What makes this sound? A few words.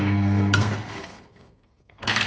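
tyre changer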